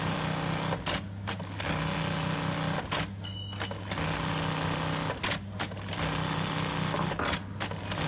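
DOIT DT1850 industrial bar tacking machine sewing one bar tack after another: about six bursts of rapid stitching, each lasting about a second and a half, with sharp clacks in the short pauses between tacks, over a steady low hum.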